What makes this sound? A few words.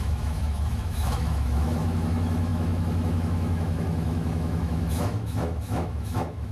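car engine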